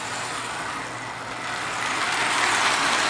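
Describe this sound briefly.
Vintage 1950s Lionel toy train running on its track.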